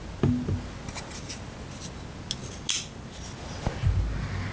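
Spyderco folding pocket knife being picked up and opened, with a few light clicks of handling and one sharp metallic click about three seconds in as the blade snaps into its locked-open position.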